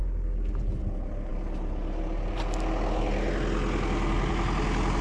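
A motor vehicle's engine running steadily with a low rumble, the noise swelling over the second half, then cut off abruptly near the end.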